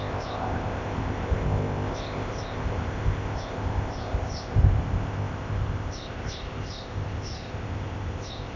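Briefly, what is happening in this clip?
NJ Transit Arrow III electric multiple-unit train running away down the track, its wheel and motor rumble fading as it recedes.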